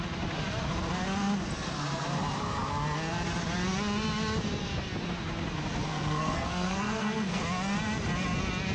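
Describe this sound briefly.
Racing kart engine heard onboard at speed, its pitch repeatedly climbing under acceleration and dropping as the kart slows for corners.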